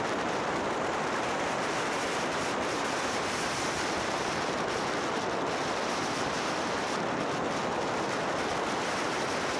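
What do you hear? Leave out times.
Steady rush of wind over the microphone on a moving motorcycle, with engine and road noise blended into an even roar and no separate engine note standing out.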